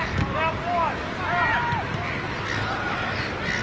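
Distant shouts and calls from players and spectators across a football ground during play: many short, overlapping calls.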